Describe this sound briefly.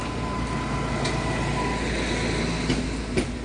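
Regional passenger multiple-unit train passing close by at low speed: a steady low running rumble with a faint whine, and a few sharp clicks as the wheels cross rail joints.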